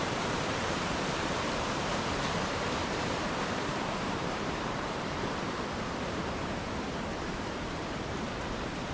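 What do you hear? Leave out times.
Steady rush of fast-flowing river water.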